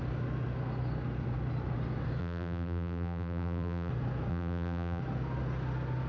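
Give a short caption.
A vehicle engine running steadily: a constant low drone under an even rushing noise, with no change in pitch or level.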